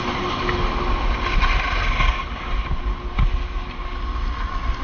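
Wind rumbling on the camera's microphone as skis glide over packed snow, with a steady faint whine underneath.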